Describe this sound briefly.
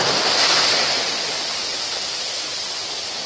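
Small North Sea waves breaking and washing up a sandy beach.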